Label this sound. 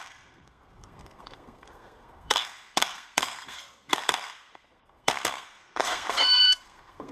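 rifle gunshots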